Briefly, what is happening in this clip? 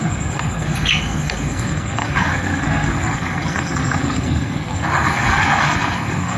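Birds chirping and calling, with scattered varied calls and a few sharp clicks.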